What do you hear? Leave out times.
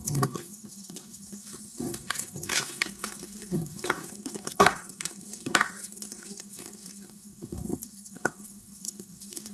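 Gym chalk balls crunching and crumbling as fingers squeeze them into powder, with irregular crisp cracks and softer powdery rustling in between. A steady low hum runs underneath.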